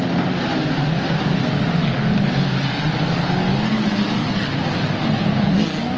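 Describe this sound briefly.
Engines of a pack of banger racing cars running together, several revving up and down at once so their pitches rise and fall and overlap.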